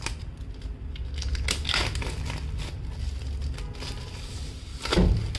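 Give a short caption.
Clear plastic shrink wrap being torn off an Apple Pencil box and crumpled in the hands: irregular crinkling and tearing crackles.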